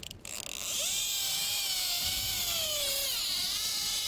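Fishing reel drag whining as a hooked fish pulls line off the reel, starting about half a second in and running on steadily with a wavering pitch over a high hiss.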